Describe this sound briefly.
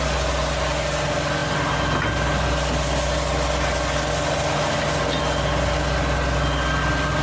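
Steady mechanical hum of running machinery.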